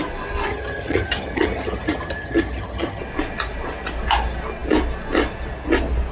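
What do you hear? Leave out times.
Crunching of a raw carrot stick being bitten and chewed close to the microphone.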